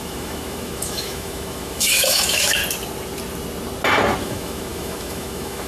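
Tequila being poured for a cocktail: a short splash of liquid about one and a half seconds in, then a single sharp clink of glass or metal about three and a half seconds in.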